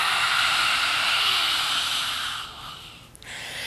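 A woman's lion's breath (simhasana): one long, forceful 'ha' exhale through the wide-open mouth with the tongue out, a breathy rush that fades away after about two and a half seconds. A fainter breath follows near the end.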